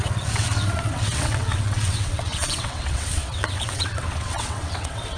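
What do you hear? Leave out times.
Ducklings feeding from a plastic basin: many quick, irregular clicks and taps of their bills on the grains and the plastic, with small calls among them.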